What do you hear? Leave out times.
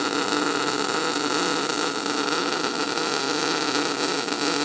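MIG welding arc on CO2 shielding gas, steadily hissing and crackling as a weld bead is run joining two metal plates. It strikes up suddenly and holds level.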